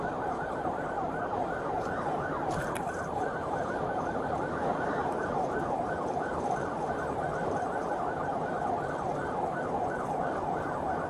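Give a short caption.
Police car siren in a fast yelp, its pitch rising and falling over and over, heard from inside the moving patrol vehicle over steady road and engine noise at highway speed.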